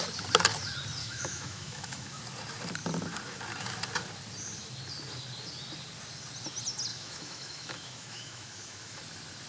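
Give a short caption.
Outdoor ambience with small birds chirping on and off in the background.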